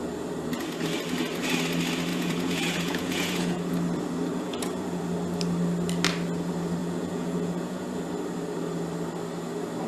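Industrial straight-stitch sewing machine stitching for about three seconds over the steady hum of its motor. A few sharp snips of scissors cutting the thread follow, and a short thump comes near the end.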